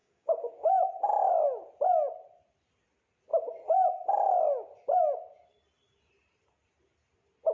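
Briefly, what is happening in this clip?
Spotted dove cooing.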